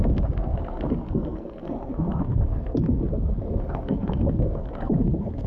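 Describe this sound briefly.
Wind buffeting the microphone and water splashing and slapping around a canoe being paddled across choppy water.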